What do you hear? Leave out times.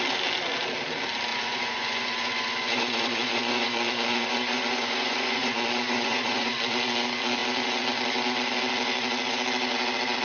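Personal cup blender running steadily, its motor whirring as it blends spinach, watermelon, banana and coconut water into a smoothie.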